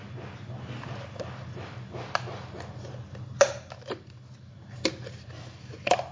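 Clear plastic parts of a Youha Gen 2 hands-free breast pump collection cup clicking and knocking as they are pulled apart: several short sharp clicks over a steady low hum, the loudest about halfway through.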